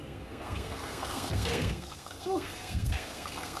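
Liquid bubbling at the boil in a pot on the stove, with a few dull knocks of cookware about one and a half and three seconds in.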